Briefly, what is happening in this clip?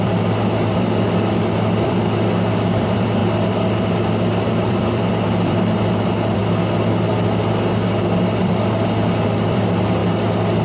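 A steady low machine hum with an even hiss over it, unchanging throughout.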